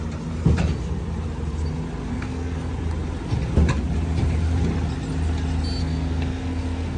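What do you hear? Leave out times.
Heavy diesel engine of earthmoving machinery running steadily with a deep hum, its note swelling and easing.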